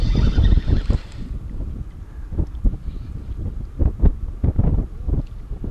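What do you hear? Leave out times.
Wind gusting and buffeting on the microphone as a feeder rod is cast out.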